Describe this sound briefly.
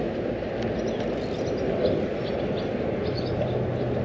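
Water trickling and gurgling steadily, with scattered small clicks.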